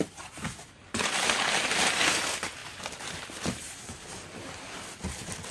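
A cardboard shipping box being slid across a table and plastic packaging inside it being handled: a burst of scraping and rustling starts suddenly about half a second in, then softer crinkling with small knocks.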